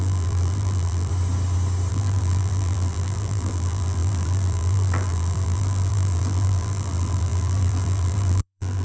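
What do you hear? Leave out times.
Electric stand mixer running steadily, its motor humming as the flat paddle beats cookie dough in a stainless steel bowl.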